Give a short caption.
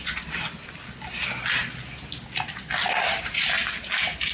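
A Doberman chewing and licking a whole raw tilapia: wet smacking and slurping broken by irregular sharp crunches, on and off throughout.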